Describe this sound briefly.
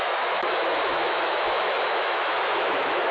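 Loud, steady rushing of air over a small camera mounted on the nose of a radio-controlled Ellipse 2V slope-soaring glider in flight. It is wind noise from the flight, not a motor.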